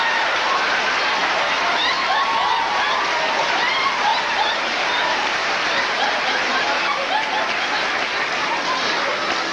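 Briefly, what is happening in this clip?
Theatre audience laughing and applauding, a steady wash of clapping with many voices laughing through it.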